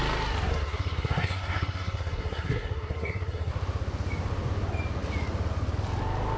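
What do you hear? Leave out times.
Motor scooter engine pulling away under the rider.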